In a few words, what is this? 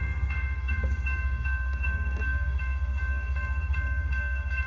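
train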